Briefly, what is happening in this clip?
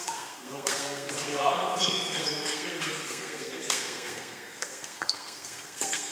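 Doubles badminton rallies in a large, echoing sports hall.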